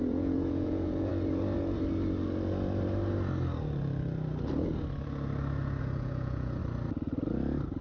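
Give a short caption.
2018 KTM 350 EXC-F's single-cylinder four-stroke engine being ridden hard.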